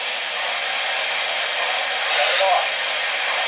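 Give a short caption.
O-gauge model steam locomotives running with a steady hiss.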